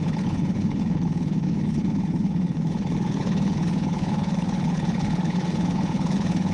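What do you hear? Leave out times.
Cadet-class winged sprint car engine idling steadily in the pits, with no revving.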